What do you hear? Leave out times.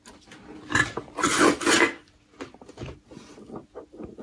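Hands handling a guitar push-pull pot and its wires on a wooden workbench.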